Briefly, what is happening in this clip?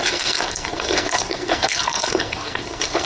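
Close-up mouth sounds of a person biting and chewing a boiled octopus tentacle: many short, irregular wet clicks and smacks.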